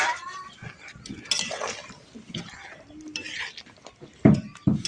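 Metal ladle stirring chicken curry in a wok, scraping and clinking against the pan, with two louder thumps near the end.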